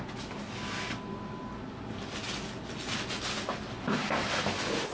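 Stiff paper carrier bag rustling and crinkling as it is opened and rummaged through by hand, with a louder burst of sharp crackles about four seconds in.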